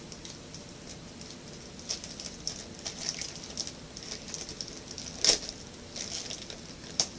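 Thin plastic wrapper crinkling and rustling in irregular bursts as a small toy package is handled and opened by hand, with two sharp clicks, one a little past halfway and the louder-sounding pair's second near the end.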